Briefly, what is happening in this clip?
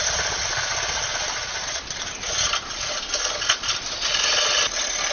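Hand sanding of body filler on a welded steel body repair.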